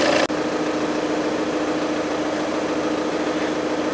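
2.0-litre TDI turbodiesel engine idling, heard loud and close from beneath the car. About half a second in it cuts off abruptly to a quieter, steady hum with a faint low tone.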